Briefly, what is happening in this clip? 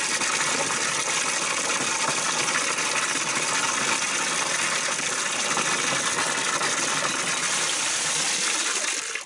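Water from a hose pouring and splashing into a mortar tub partly filled with water.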